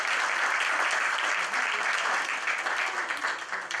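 Audience applauding, many hands clapping at once, thinning out near the end.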